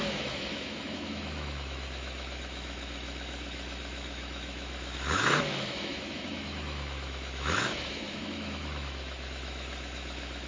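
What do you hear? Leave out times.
1967 Shelby GT350's Paxton-supercharged 289 V8 idling just after a start.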